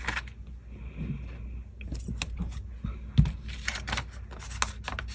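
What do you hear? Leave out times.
Paper stickers being peeled from their backing sheet and pressed down onto planner pages by hand: quiet, scattered soft clicks, taps and short paper rustles.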